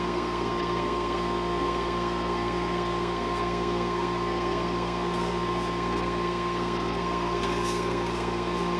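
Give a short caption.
An electric machine motor runs with a steady hum.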